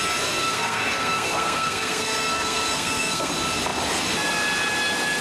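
Industrial bandsaw machinery running and sawing timber: a loud, steady mill noise with several high steady whines, one new whine coming in about four seconds in.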